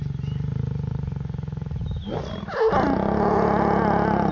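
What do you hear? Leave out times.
Lions growling while mating.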